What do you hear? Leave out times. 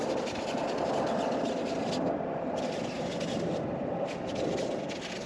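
Hands rubbing along a nylon tent's seams, the fabric rustling and scraping steadily, as DIY seam sealer is worked into the peeling seams.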